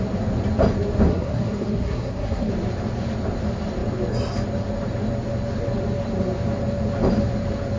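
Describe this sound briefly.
Meitetsu Panorama Car heard from inside its front compartment as it moves slowly: a steady rumble from the running gear.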